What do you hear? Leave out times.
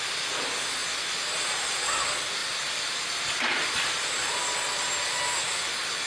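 Steady hissing machine noise from a running CNC wood-machining cell with a robot loader.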